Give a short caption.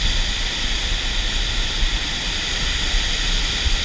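Large waterfall close by: a steady, unbroken roar of falling water, with irregular low thumps underneath.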